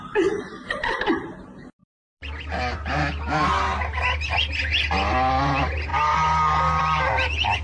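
Repeated honking animal calls over a steady low hum, after a few sharp knocks and a brief break in the sound about one and a half seconds in.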